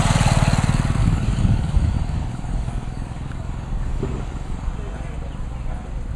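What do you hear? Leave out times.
A motor vehicle's engine running close by.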